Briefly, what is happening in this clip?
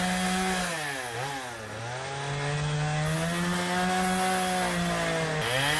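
Gas chainsaw running as it cuts into a log, with a steady engine note.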